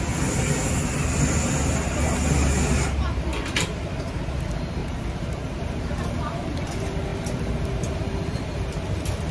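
Busy street ambience: a steady low rumble of traffic with faint background voices. The rumble eases about three seconds in, and there is a single click shortly after.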